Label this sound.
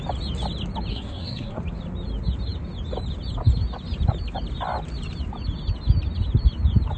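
chicken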